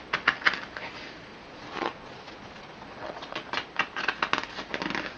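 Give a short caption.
Pages of a paper rulebook being handled and turned.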